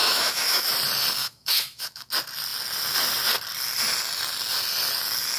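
Aerosol can of white lithium grease spraying onto a hub motor's bearing seat: a steady hiss that breaks off briefly near one and a half seconds in, with a sharp click, then hisses on.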